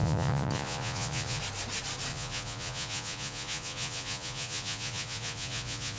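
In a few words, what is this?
sandpaper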